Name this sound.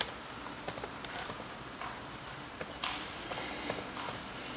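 laptop keyboard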